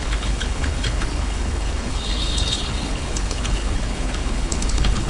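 Computer keyboard key clicks from typing code, scattered irregular taps with a quick run of them near the end.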